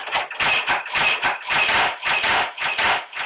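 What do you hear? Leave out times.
A rapid, irregular series of harsh clicks and crackling noise bursts.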